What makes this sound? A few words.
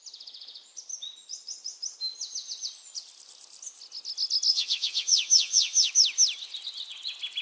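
bird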